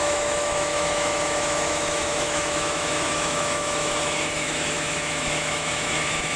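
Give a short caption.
Electric atta chakki flour mill with its cyclone system running steadily: the belt-driven electric motor and mill make a constant whine over an even rushing noise.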